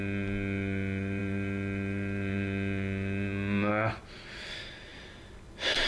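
A man humming a long, steady "hmmm" while thinking, the pitch sinking slightly, cut off about three and a half seconds in. Faint breathing follows.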